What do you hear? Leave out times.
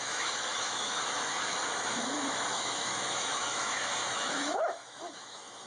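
A vacuum cleaner running while a dog bites at its suction wand, the motor noise steady with a thin whistling tone that comes and goes.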